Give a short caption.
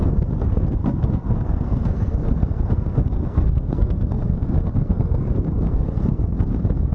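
Wind buffeting the microphone over the steady running of a Yamaha XMAX 125 scooter on the move.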